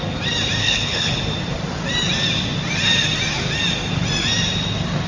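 High-pitched animal calls: short rising-and-falling chirps repeated in quick groups, a few per second, with some longer held notes, over a steady low hum.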